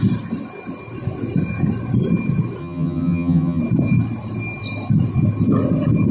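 Irregular low thumps and rumble of wind buffeting the microphone, several a second, with a faint steady high-pitched tone behind them.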